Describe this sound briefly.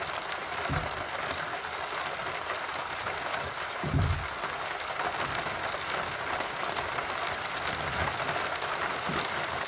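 Steady rain falling, with scattered louder drops or drips landing now and then.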